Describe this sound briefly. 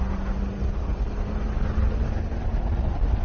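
BMW M1's straight-six engine running as the car is driven at speed.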